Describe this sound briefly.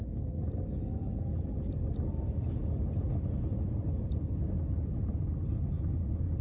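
Airbus A320 jet engines and airframe rumble heard from inside the passenger cabin while the airliner moves on the ground.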